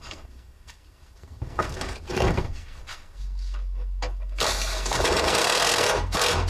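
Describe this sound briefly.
Knocks and clunks of a car seat being handled.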